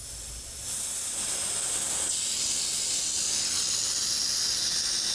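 Liquid LPG spraying from a gas cylinder's hose onto a refrigerator bimetal defrost thermostat, a steady hiss that starts softer and grows louder about half a second in. The spray chills the switch below freezing to test whether it closes at sub-zero temperature.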